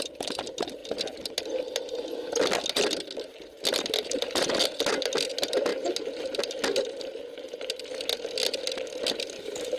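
Mountain bike rattling and clattering over a rocky trail, heard from the camera bike, with a steady rolling noise and many sharp knocks as the wheels hit rocks. Near the end the rider ahead crashes into a brushy bush.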